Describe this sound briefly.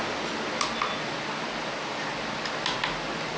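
Push-buttons on a TC55V CNC controller's keypad being pressed.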